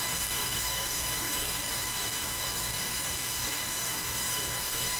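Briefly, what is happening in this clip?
Steady telephone-line static on a conference call: an even hiss with a constant buzzing tone and no voices.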